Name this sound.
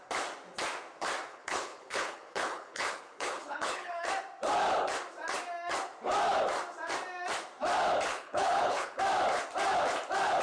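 clapping crowd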